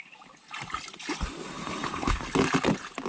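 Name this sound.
kayak paddle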